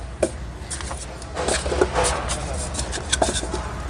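Scattered light clicks and rubbing of plastic and metal as the plastic protective caps are pulled off the three cable bushings of a medium-voltage ring main unit. A steady low hum runs underneath.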